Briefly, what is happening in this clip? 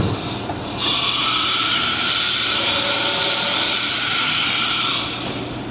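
Thermwood CNC router running a program without cutting: the spindle spins at 12,000 rpm and the gantry drives move the head, giving a steady machine whine that shifts and drops out briefly a few times.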